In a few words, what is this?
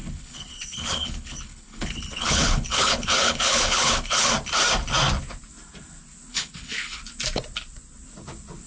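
cordless drill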